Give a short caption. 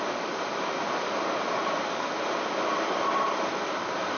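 Light single-engine propeller plane's engine and propeller droning steadily, heard inside the cabin on final approach. Several short, high-pitched tone blips cut in at irregular moments.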